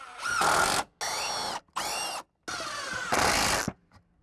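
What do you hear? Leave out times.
Milwaukee Fuel cordless drill in a string of short runs, each a motor whine that starts and stops abruptly, as it bores pilot holes and drives screws into cedar boards. A few runs are louder and rougher as the bit or screw bites into the wood.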